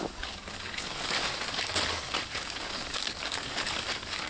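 Light rustling and crinkling among bushes, with scattered small crackles; a couple of louder ones come about two and three seconds in.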